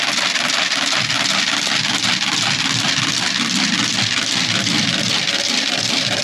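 A vehicle engine running steadily at low speed, with dense street noise around it.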